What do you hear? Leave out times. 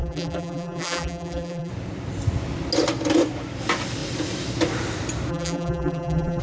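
Scattered metallic clinks and knocks of tools and parts being handled during work on an automatic transmission pan, about eight in all, unevenly spaced.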